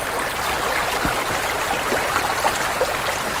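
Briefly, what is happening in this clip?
Small stream running over rocks: a steady, even rush of water dotted with many tiny splashes.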